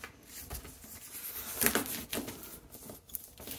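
Scattered rustles and light knocks of a cheap picture frame being handled in its plastic wrapping.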